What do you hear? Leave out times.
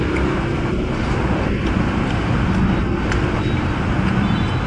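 Steady background noise of street traffic, a low rumble that swells and fades slightly, with no speech.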